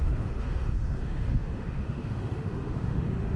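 Low, uneven rumble of city street noise, like road traffic.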